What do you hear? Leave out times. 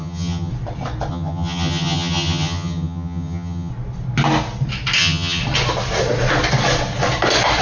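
Hands handling a wireless mouse, its cardboard box and charging cable on a wooden desk.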